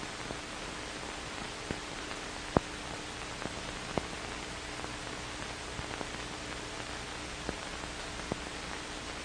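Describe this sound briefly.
Steady hiss of an old film soundtrack with a faint steady hum and scattered clicks and pops.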